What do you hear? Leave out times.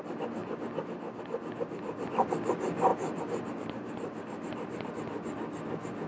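A colored pencil scratching on paper, shading in quick back-and-forth strokes.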